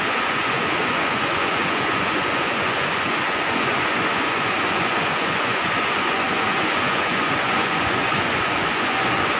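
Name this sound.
crossing bell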